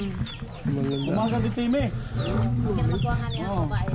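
Chickens clucking repeatedly in short arching calls, mixed with people's voices.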